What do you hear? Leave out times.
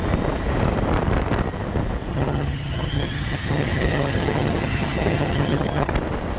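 Several electric RC touring cars running on the track: their brushless motors whine up in pitch again and again as the cars accelerate, over a steady noisy rush.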